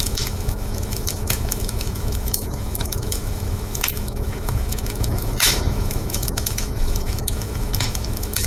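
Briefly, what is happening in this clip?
Wood logs burning in an open fireplace, crackling with sharp, irregular pops, a few much louder than the rest, over a faint low rumble.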